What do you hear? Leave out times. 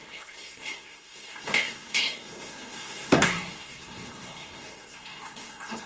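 Aluminium pressure cooker lid and metal pots clanking and knocking as the lid is handled and fitted, with tap water running briefly.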